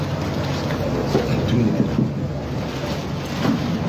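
Steady low rumbling noise with scattered short knocks and shuffles as people move about.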